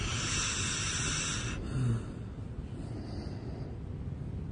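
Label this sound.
breathing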